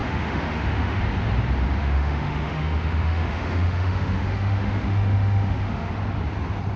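Street traffic: cars and buses driving by, with a steady low engine hum under the noise of tyres on the road.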